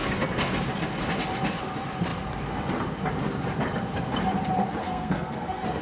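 Long articulated low-floor electric tram rolling past close by, its wheels clicking over the rails under a continuous rumble, with a steady high whine.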